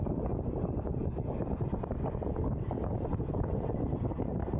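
Steady rushing wind and road rumble from a vehicle moving at speed, with wind buffeting the microphone.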